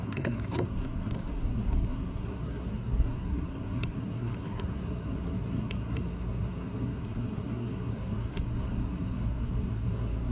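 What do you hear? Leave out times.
A steady motor hum, several even tones at once, with wind rumbling on the microphone and a few scattered sharp clicks.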